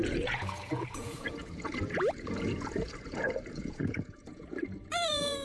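Sea water sloshing and gurgling around snorkelers, with irregular bubbly splashes. A short tone sweeps sharply upward about two seconds in, and a short tone with a falling pitch comes near the end.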